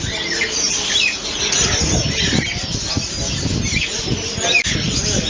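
A shop full of caged parrots and other birds calling at once: many short chirps and squawks overlapping, over a low steady rumble.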